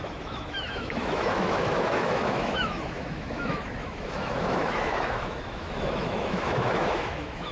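Sea waves washing in three slow surges, with a few short, thin gull cries over them in the first half.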